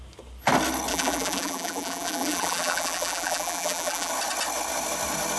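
Razor E300 scooter's electric motor and chain drive whirring, driven by the original 24-volt controller to spin the rear wheel with no load. It starts suddenly about half a second in and then runs steadily.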